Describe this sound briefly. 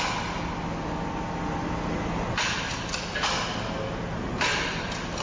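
CIDAN Futura Plus 30 sheet-metal folding machine at work: a steady machine hum with repeated clanks and thuds of metal as the sheet is clamped and folded.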